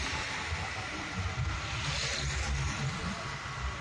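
Uneven low rumble of wind buffeting the microphone, over a steady hiss of distant traffic, with a brief rushing hiss about two seconds in.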